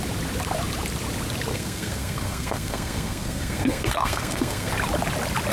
Simpson Lake Shore, Valley Park, Missouri, USA - Simpson Lake Shore
Waves lapping at shore of Simpson Lake. Also sound of wind blowing through dry grass and distant traffic
Missouri, United States, 24 December 2020, ~16:00